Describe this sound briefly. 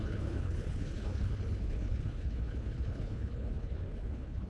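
City street traffic.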